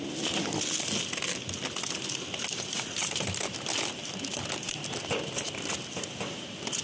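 Dry leaves and gravel crackling and rustling under a kitten's paws as it bats at and moves a fish on the ground: irregular small crackles, with one sharp click about four and a half seconds in.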